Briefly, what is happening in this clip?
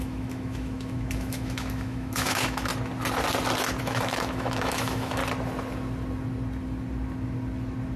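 Plastic bag of shredded taco-blend cheese crinkling as it is handled and opened, in three bouts of rustling.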